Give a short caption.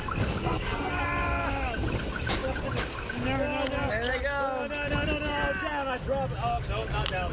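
Roller coaster ride heard from the car: a steady rumble of the car and wind on the microphone, with riders' voices whooping and calling out at intervals.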